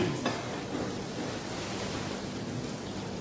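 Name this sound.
frying pan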